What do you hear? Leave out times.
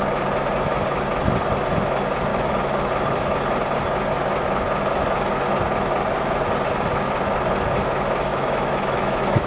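Steady mechanical engine hum.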